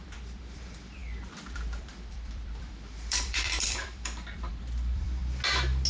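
Clicks and clacks of a bicycle hand-brake lever being squeezed and released to check the cable tension, in two quick clusters about three and a half and five and a half seconds in, with lighter tool clicks before them.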